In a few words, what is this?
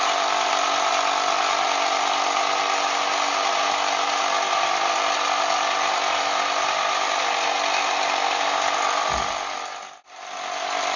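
toy motor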